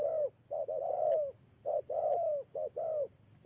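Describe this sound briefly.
Spotted doves cooing.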